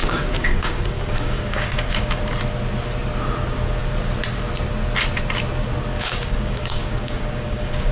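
Masking tape being pulled off the roll and pressed down as a border, with irregular crackles and sharp snapping clicks.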